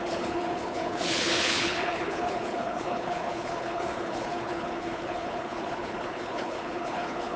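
Standing vintage subway train's onboard equipment running with a steady hum that starts abruptly and rises briefly in pitch before it settles. A loud burst of air hiss comes about half a second in.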